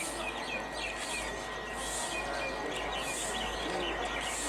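Birds chirping, with a high hissy call repeating about once a second over busier small chirps.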